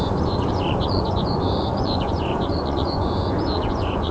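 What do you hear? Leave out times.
Small birds chirping and twittering continuously in many quick, high notes over a low steady rumble.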